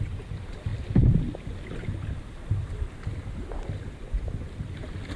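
Wind buffeting a camera microphone mounted on a kayak moving down a river, with the water rushing and lapping around it; one louder bump about a second in.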